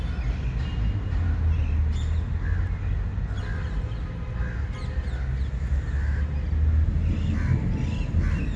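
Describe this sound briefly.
Outdoor ambience.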